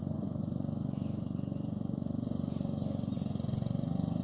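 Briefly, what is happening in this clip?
Petrol lawn mower's small engine running steadily under load as it cuts grass.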